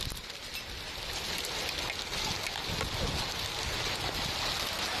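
Hail coming down steadily, hailstones ticking sharply on hard surfaces over a steady patter, with a low rumble underneath.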